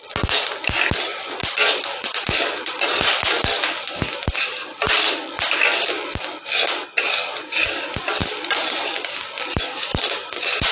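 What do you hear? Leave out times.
Rock salt crystals crackling and popping in a hot kadai as they dry-roast, with sharp, irregular pops, stirred and scraped with a wooden spatula. The popping is the crackling stage that the salt is roasted to.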